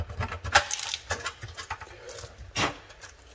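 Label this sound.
hand tool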